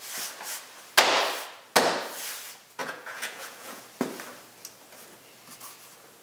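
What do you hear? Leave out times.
Plastic retaining clips of a Toyota Corolla's interior door trim panel snapping loose as the panel is pried and pulled off the door, with four loud sharp snaps among smaller clicks and rubbing of the plastic panel.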